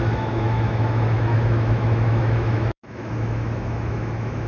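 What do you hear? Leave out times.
A JR East E353 series electric train standing at the platform, its onboard equipment giving off a steady low electrical hum.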